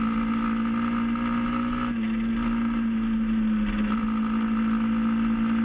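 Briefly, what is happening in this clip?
SSR 110 pit bike's single-cylinder four-stroke engine running at a steady cruising speed.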